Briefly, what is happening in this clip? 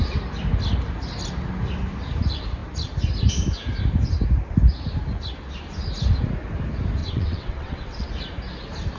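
Small birds chirping again and again in short high notes, over a low, uneven rumble of outdoor background noise.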